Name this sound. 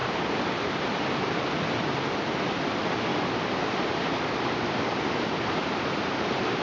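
river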